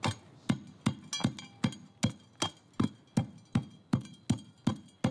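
Hand tamper with a flat steel plate pounding the soil at the bottom of a footing hole, about fourteen sharp, evenly spaced blows at roughly two and a half a second. The strokes are compacting the hole's base firm and flat so the pier block set on it will not settle.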